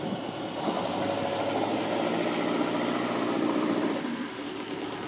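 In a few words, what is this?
boat engine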